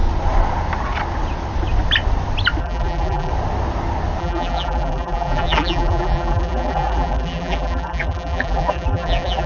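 Young chickens peeping and cheeping now and then, short high chirps scattered through, over a steady low background rush.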